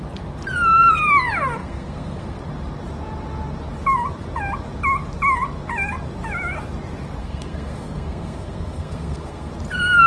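A dog whining: a long call falling in pitch about half a second in, a run of short high cries in the middle, and another long falling call near the end.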